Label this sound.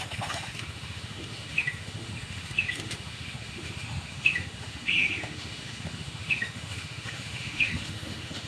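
water splashing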